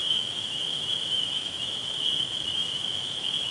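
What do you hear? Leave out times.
Steady chorus of crickets: one continuous high trill that never pauses.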